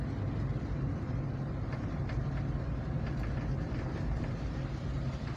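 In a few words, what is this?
car horn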